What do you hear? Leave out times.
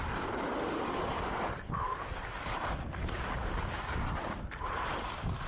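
Skis scraping and hissing through soft, slushy spring snow in linked turns.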